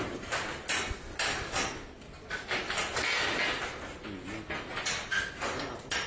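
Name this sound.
metal pipes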